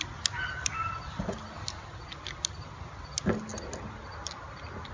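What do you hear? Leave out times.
Ruger Super Blackhawk .44 Magnum revolver being loaded by hand, one cartridge at a time: a run of sharp metallic clicks and brass knocks as the rounds go into the cylinder and it is turned between them.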